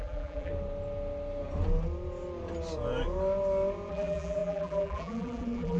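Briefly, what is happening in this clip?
Merlo 42.7 telehandler heard from inside the cab, its engine and hydrostatic drive running with a steady whine over a low rumble, the pitch dipping and rising again several times as the machine slows and picks up speed.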